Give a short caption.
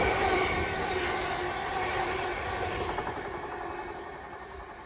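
Greater Anglia Class 720 Aventra electric multiple unit passing through the platform at speed, wheels rumbling and clattering on the rails.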